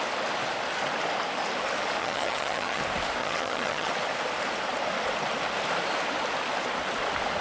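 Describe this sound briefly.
River water flowing with a steady rushing hiss.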